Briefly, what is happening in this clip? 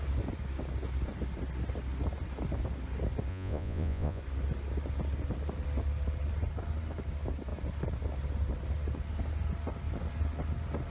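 Motorboat engine running steadily under way, a deep low drone.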